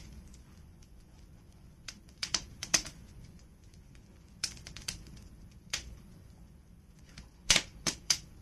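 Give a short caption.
Firewood fire crackling: irregular sharp pops and snaps, sometimes several in quick succession, over a faint low background.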